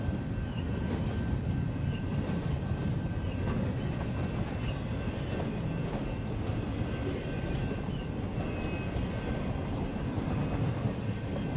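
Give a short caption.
Double-stack container well cars of a long freight train rolling past: a steady rumble and clatter of steel wheels on the rails, with a thin, steady high-pitched squeal running through it.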